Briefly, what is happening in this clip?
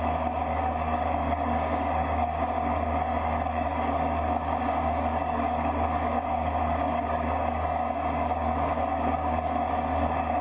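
Steady drone of the Bombardier Dash 8-Q200's twin Pratt & Whitney Canada PW123 turboprops and propellers in cruise descent, heard inside the flight deck. The propeller hum is low and unchanging, with a constant whine above it.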